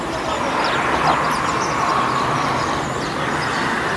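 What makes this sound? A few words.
jet airliner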